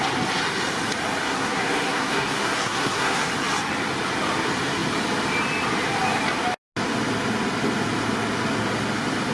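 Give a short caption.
Steady din of fire apparatus engines running at a building fire.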